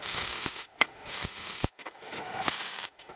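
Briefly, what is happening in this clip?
MIG welder running short welds on a steel part.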